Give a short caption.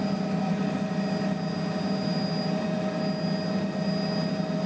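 Steady drone of a small aircraft's engine heard from inside the cabin in flight.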